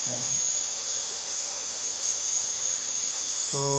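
Steady, high-pitched chorus of insects chirring without a break.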